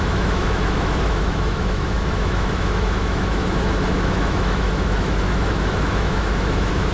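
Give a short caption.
Hughes 269 light helicopter in steady cruise flight, heard from inside the cockpit: its piston engine and main rotor running at a constant pitch, with rushing air over the canopy.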